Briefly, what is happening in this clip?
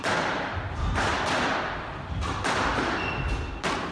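Squash ball hit back and forth in a rally.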